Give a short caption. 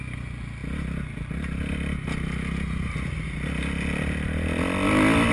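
2011 Kawasaki KX250F four-stroke single-cylinder motocross engine heard from the rider's helmet camera.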